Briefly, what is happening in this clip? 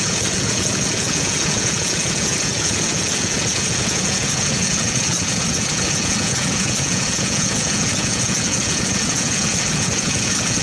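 The Katsura engine of an old Sato walk-behind tiller, running steadily, with a steady high-pitched hiss above it.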